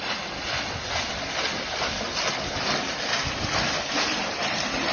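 Pool water splashing and sloshing as a man runs through waist-deep water, with irregular low rumbles of wind on the microphone.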